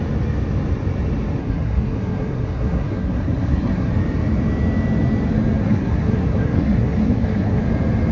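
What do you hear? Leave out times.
Airbus A350 cabin noise.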